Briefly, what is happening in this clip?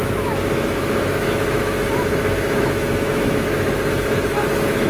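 A charter fishing boat's inboard engine running steadily under way, a constant drone over the wash of the water.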